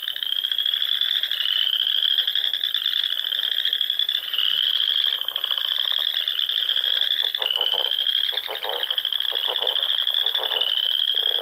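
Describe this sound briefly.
Frogs calling in chorus.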